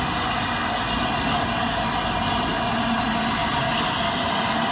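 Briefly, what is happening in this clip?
LNER A3 steam locomotive 60103 Flying Scotsman moving slowly along the platform: a steady noisy sound with no clear beat, growing slowly louder as the engine draws nearer.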